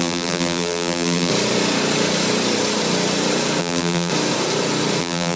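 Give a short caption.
MVS 75 ds road marking machine at work: its small engine runs steadily while the pneumatic gun sprays cold paint under pressure with a strong hiss.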